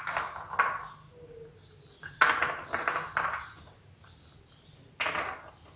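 Peeled almonds clicking and rattling against a small glass bowl and a plastic tray as they are picked out by hand and laid down, in three short bursts.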